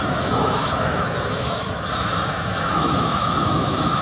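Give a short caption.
Hose-fed propane torch running with a steady hiss of flame as it chars the faces of lumber boards.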